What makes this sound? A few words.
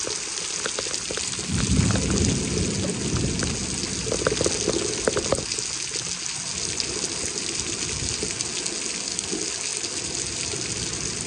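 rain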